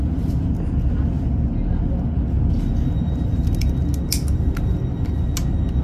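Class 156 diesel multiple unit's underfloor diesel engine idling in the carriage while the train stands at a station, a steady low rumble, with a few sharp clicks.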